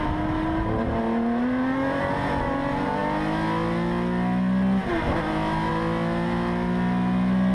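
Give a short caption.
Porsche 911 ST's air-cooled flat-six racing engine heard from inside the cockpit.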